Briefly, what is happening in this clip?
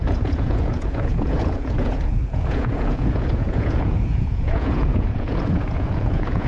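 Wind buffeting an action camera's microphone as a mountain bike rides down a dirt trail, with tyre noise and frequent small knocks and rattles from the bike over rough ground.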